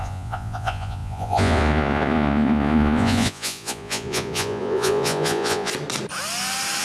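Small workshop sounds: a brush clinking against the rim of a glass jar, sandpaper crinkling in the hands, and a cordless drill spinning up near the end with a rising whine and a steady whir.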